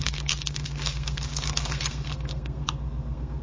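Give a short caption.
Baking paper wrapped around a sandwich crinkling and crackling as the sandwich is handled and cut in half, over a steady low hum.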